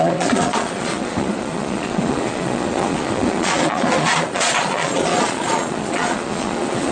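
Kittens batting their plastic toys around on a hard floor: clicks and a rolling rattle from a ball-track tower toy and an empty plastic bottle, in short bursts at the start, about four seconds in and again near six seconds.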